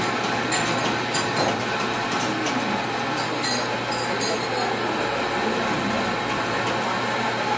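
Steady mechanical running noise of espresso-bar equipment, with a low hum and scattered light clinks of cups and tools.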